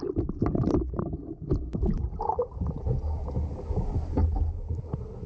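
Wind rumbling on the microphone, with a run of irregular sharp clicks and clinks of small metal junk being handled and knocked together.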